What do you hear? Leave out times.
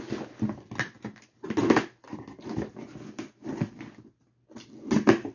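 Scissors cutting and scraping through packing tape on a cardboard shipping box, with irregular scrapes, knocks and cardboard rustling as the box is handled.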